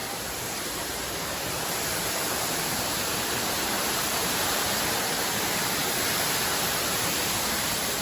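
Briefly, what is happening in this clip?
Waterfall splashing down rockwork, a steady rush of falling water.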